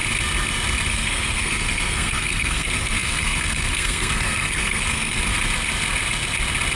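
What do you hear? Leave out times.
Suzuki V-Strom motorcycle cruising at road speed, its V-twin engine running steadily under a heavy rush of wind and road noise on the bike-mounted camera.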